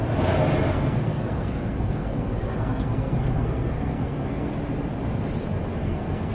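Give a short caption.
Volvo 8900 city bus (B8RLE chassis) under way, heard from the front of the passenger cabin: steady diesel engine hum and road noise.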